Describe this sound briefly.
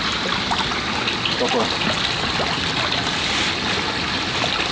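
Water running and splashing steadily in a shallow pond, with brief splashes as a dip net is swept through the water.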